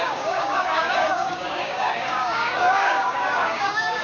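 People talking, with several voices overlapping in chatter.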